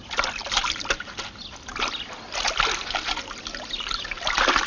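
Water splashing and trickling in uneven bursts as clothes are scrubbed and rinsed by hand in a stone wash trough.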